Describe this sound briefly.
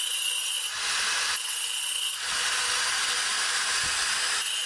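Handheld angle grinder with a thin cutting disc grinding the edge of a ceramic floor tile: a loud, steady high whine over gritty noise, with brief changes as the disc is pressed and eased.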